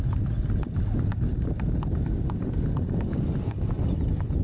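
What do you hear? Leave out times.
Shod hooves of a Sindhi horse clip-clopping on a paved road at a brisk gait, a quick even beat of sharp hoof strikes over a steady low rumble.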